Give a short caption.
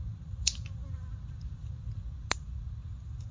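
Baby monkey sucking and mouthing its fingers.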